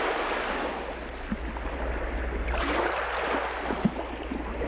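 Rushing water, a steady hiss that swells about three seconds in, over a low steady hum.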